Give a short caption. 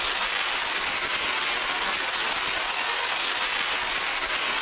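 Home-built Tesla coil throwing sparks.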